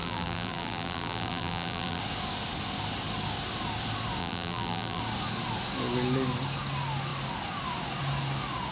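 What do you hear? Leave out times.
Steady rumble of bus engines and road traffic.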